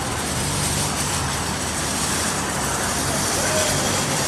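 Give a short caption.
Street noise with the steady low hum of a motor vehicle engine running.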